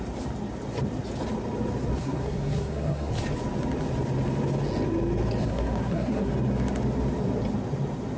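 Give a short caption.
Car driving on a paved road, heard from inside the cabin: a steady low rumble of engine and tyre noise, with a few brief faint clicks.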